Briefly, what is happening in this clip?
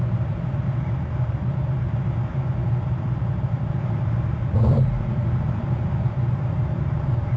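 Steady low droning hum at a constant pitch.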